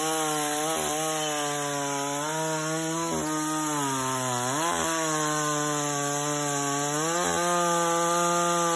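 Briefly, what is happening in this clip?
A 58cc two-stroke petrol chainsaw running at full throttle, cutting through a log.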